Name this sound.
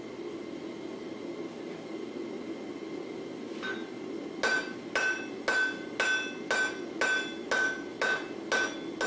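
hammer on anvil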